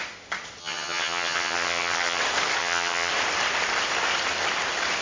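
Audience applauding: a few scattered claps at first, swelling after about a second into steady applause.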